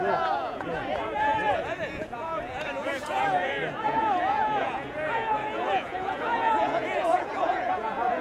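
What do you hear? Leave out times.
Many voices shouting and talking over each other from a sideline of players.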